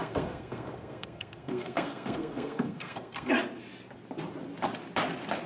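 A string of irregular knocks and thuds from a person hurrying about a room and out through a doorway.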